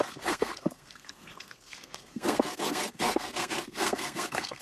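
Manioc roots being grated to a wet pulp on a grating board: rapid, repeated rasping strokes, pausing for about a second and a half near the start.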